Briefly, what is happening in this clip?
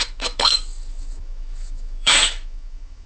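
Soju glugging from a glass bottle into a shot glass.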